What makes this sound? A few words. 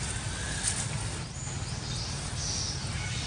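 animal call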